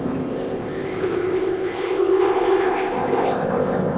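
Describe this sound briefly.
Racing superbike engines at high revs as several bikes run through the circuit.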